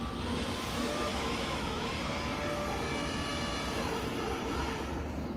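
A distant airplane engine droning steadily, its faint tones wavering slightly in pitch.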